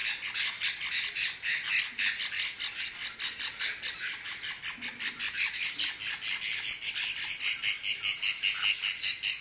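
Budgerigar chicks calling: a fast, steady stream of short raspy chirps, several a second.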